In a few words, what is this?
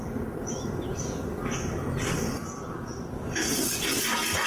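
water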